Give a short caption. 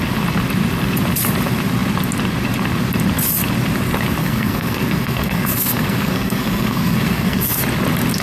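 Battered pieces deep-frying in hot oil: a steady sizzle and bubbling with scattered crackling pops.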